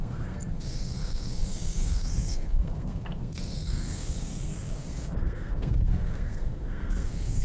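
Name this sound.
spray can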